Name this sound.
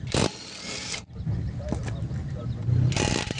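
impact wrench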